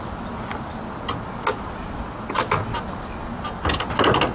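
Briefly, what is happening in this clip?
Aftermarket roof rail being set down on a car roof and pressed into place: a series of separate clicks and knocks against the roof and its mounting points.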